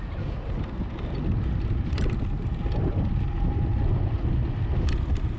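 Wind rumbling over the microphone of a camera on a moving bicycle, with a few sharp clicks about two seconds in and twice near the end.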